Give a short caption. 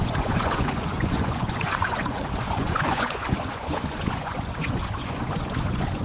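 Wind buffeting the microphone over water rushing and splashing along an Epic V8 surfski's hull as it is paddled through choppy water, with irregular splashes from the paddle strokes.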